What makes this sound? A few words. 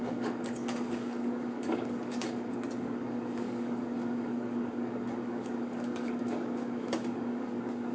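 laptop case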